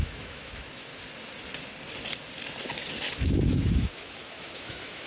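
Light crackling and rustling of plant leaves, with a short low thump just after the start and a louder low, muffled rumble of about half a second a little past the middle.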